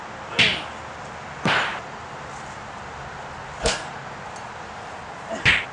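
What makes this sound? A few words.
hit sounds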